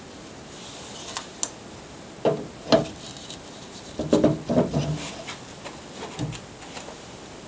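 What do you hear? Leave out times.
Scattered knocks and clatters of wooden parts and a tool being handled and set down on a workbench top while a homemade jig is put together.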